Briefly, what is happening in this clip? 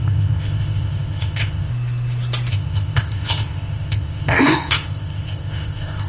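Scissors snipping thin aluminum soda-can sheet: a scattered series of small sharp clicks, over a steady low electrical hum.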